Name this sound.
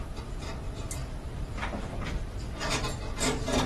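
hand work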